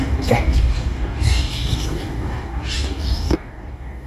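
Birds chirping and calling, with two brief knocks: one about half a second in and a louder one past three seconds in, after which everything drops much quieter.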